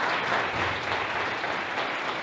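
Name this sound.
audience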